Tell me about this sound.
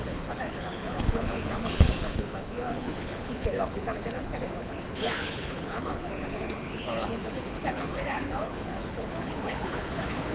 collab-20210224 ResidenciaRamonLlull Humans Transit Quiet Nice
Urban Ambience Recording at Residencia Ramon Llull, Barcelona, February 2021. Using a Zoom H-1 Recorder.
Transit, Nice, ResidenciaRamonLlull, Humans